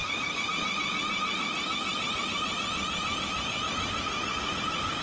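South Western Railway Siemens Desiro electric multiple unit running past, its traction equipment giving a whine of several high tones held nearly steady, over the low rumble of wheels on rail.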